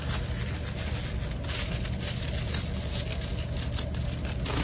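Clear plastic sheet and a diamond-painting canvas crinkling and rustling as they are handled and smoothed flat, a run of irregular crackles.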